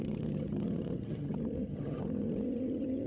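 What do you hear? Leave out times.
Honda CRF450R dirt bike's single-cylinder four-stroke engine heard from on board, revving up and falling back over and over as the rider accelerates and shifts along a trail.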